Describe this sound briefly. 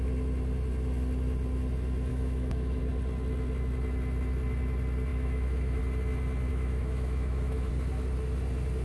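Diesel engine of a Venetian vaporetto (water bus) running steadily underway.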